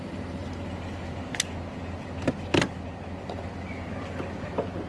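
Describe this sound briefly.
Clicks and knocks of someone moving about in a pickup cab.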